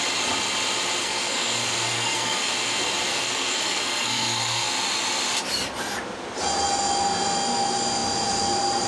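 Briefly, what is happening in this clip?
Citizen Cincom M32 VIII CNC sliding-headstock lathe cutting brass bar, a steady dense machining noise.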